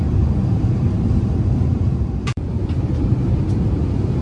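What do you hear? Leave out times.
Steady low rumble of an Airbus A380 airliner's cabin in cruise: engine and airflow noise heard from inside the cabin.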